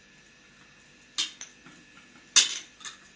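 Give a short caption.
Spoons clinking against plates during a meal: a handful of scattered clinks.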